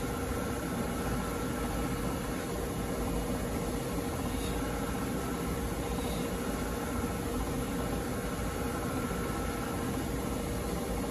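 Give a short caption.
Electric bench polishing machine running with a steady hum while a steel deba kitchen knife is held against its spinning wheel and polished.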